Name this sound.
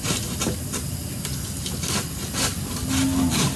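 knife on bamboo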